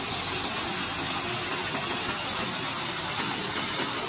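Water pouring from a rock waterfall into a hot tub, a steady splashing rush that cuts off suddenly near the end.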